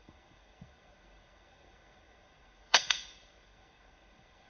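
A pre-charged pneumatic air rifle fires a single shot at a squirrel in the treetops: one sharp crack about three seconds in, followed a fraction of a second later by a second, fainter crack that dies away quickly.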